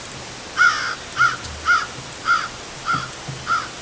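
A bird calling unseen: a run of six short calls about 0.6 s apart, starting about a second in, each rising and falling in pitch.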